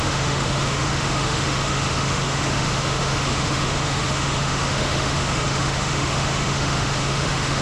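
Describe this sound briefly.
Steady, loud cabin noise of a helicopter in flight: the engine and main rotor droning with a strong low hum.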